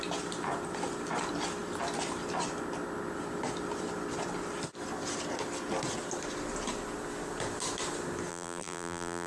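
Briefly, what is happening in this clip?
Plastic spoon stirring and scraping through glue, water and red food colouring in a plastic tub, giving scattered light clicks, over a steady background hum.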